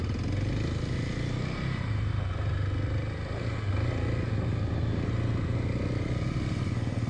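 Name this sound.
motorcycle engine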